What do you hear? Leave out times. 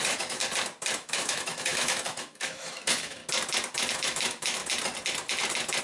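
1970 Olivetti Studio 45 manual portable typewriter being typed on at a quick, steady pace: a dense run of key strikes.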